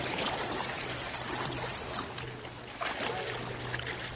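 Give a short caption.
Water sloshing and splashing around legs wading through shallow water, an irregular churning with small splashes, over a steady low hum.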